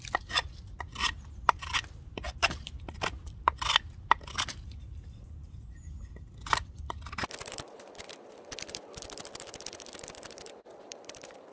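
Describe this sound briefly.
Knife blade shaving and scraping a small wooden board: a run of short, crisp cutting strokes.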